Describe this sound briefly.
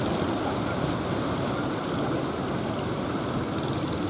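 Engines of motorised outrigger fishing boats running with a steady drone, mixed with the rush of breaking surf.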